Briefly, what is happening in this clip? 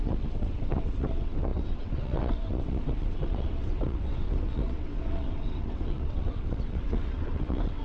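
Nissan 300ZX's V6 and the road and wind noise of the car driving along: a steady, heavy low rumble with irregular short knocks and buffets.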